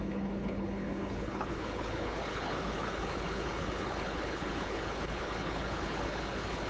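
BMW N63 4.4-litre twin-turbo V8 idling steadily at 800 rpm, heard over the open engine bay. It is a new engine running normally.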